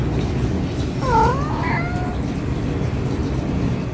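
A kitten mewing: one short call a little over a second in that dips and then rises in pitch, followed by a fainter, shorter call.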